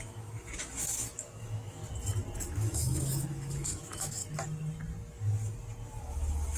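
Guinea pig chewing fresh-cut grass and rustling dry oat stalks in a cardboard box: scattered crisp crunches and rustles over a low rumble.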